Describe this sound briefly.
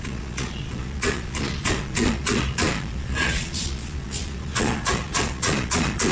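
A knife chopping fresh herbs on a cutting board.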